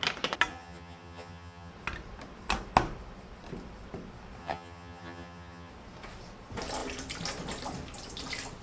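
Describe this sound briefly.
Kitchen food preparation.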